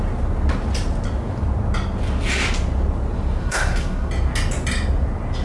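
Several light, irregular metallic clinks and short scrapes of tools and parts being handled while working on a motorcycle during an oil change, over a low steady hum.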